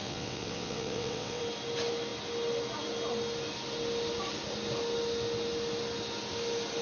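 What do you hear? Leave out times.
Running power inverter in its cabinet: a steady whir of cooling fans with an electrical hum, its mid-pitched tone pulsing in places.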